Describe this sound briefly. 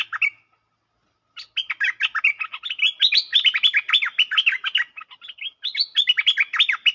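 Stripe-throated bulbul singing repeated phrases of rapid bubbling, warbling notes.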